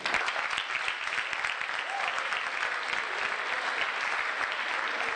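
An audience applauding. The clapping starts a moment in and stays steady.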